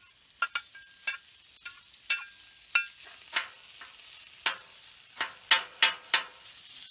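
Metal griddle spatula clacking and scraping against a plate and the steel of a Blackstone flat-top as shaved steak is pushed off onto the griddle and spread out, a sharp clack every second or so, some ringing briefly. Under it, a steady frying sizzle from the hot griddle.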